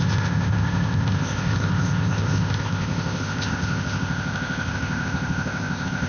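Engine of a machine ploughing a rice paddy, running steadily and noisily: a fast low chugging with a constant whine above it.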